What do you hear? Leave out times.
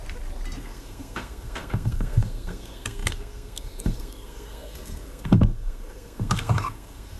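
Steel and glass bowls clinking and clanking against a steel plate as curries are served onto rice and mixed in by hand.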